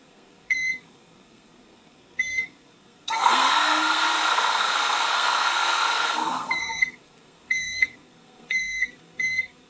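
A microwave oven timer board beeps twice, then the hair dryer switched by its relay starts up: its motor rises to speed and runs loudly for about three seconds before cutting off and winding down. The timer then beeps four times as the countdown finishes.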